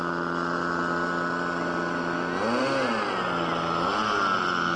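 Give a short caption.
Desert Aircraft DA-50 single-cylinder two-stroke petrol engine of an RC Yak 55M aerobatic plane in flight, buzzing steadily.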